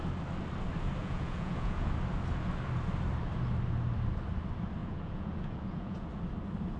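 Steady low rumble of wind buffeting the microphone of a camera on a moving bicycle, with a fainter hiss above it and no distinct events.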